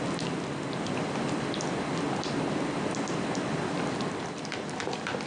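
Silicone spatula stirring soft cream cheese batter with fresh cream in a glass bowl: a steady wet mixing noise with a few faint clicks.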